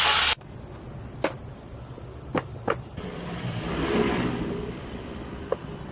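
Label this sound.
angle grinder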